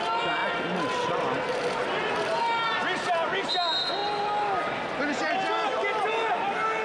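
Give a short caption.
A large arena crowd of many voices shouting and cheering at once around a wrestling match. A few short, steady whistle blasts sound over it at intervals.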